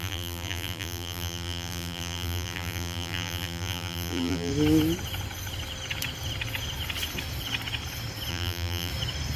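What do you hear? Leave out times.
Night insects chirring steadily in a rapid high pulse, over a steady low rumble.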